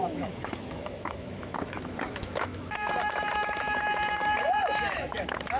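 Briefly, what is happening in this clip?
Voices of a group of players gathered close together.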